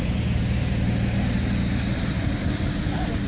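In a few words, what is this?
engine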